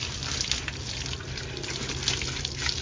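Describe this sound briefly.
Water poured from a plastic mug splashing over a bull's back and dripping onto wet ground, in repeated pours and splashes.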